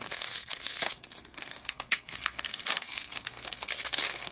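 Hockey trading card pack wrapper being torn open and crinkled by hand, with a steady run of dense, irregular crackles.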